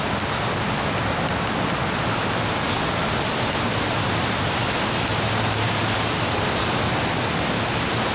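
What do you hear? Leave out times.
Steady outdoor noise, an even hiss across the field.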